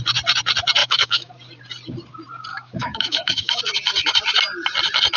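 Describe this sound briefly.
Hand file rasping on a cast aluminium dagger in fast, steady strokes.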